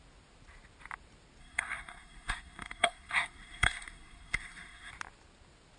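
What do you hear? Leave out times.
An Alaskan Malamute and an Alaskan klee kai puppy play-wrestling on dry grass.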